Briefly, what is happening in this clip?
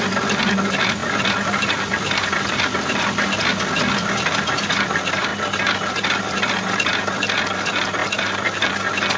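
Lathe boring the inner bore of a cast-iron rotavator hub held in the chuck.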